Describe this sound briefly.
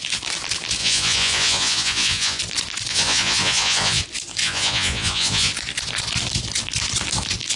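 Hair and scalp being worked fast by a barber's hands during an Indian head massage, giving a dense crackling and rustling close to the microphone.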